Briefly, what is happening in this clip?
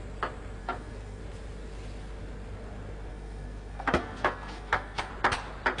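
Table tennis ball clicking.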